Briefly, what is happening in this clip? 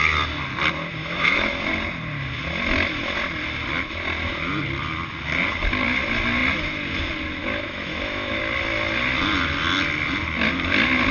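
Motocross bike's engine revving hard and easing off over and over as it is ridden around a dirt track, heard from a camera mounted on the bike.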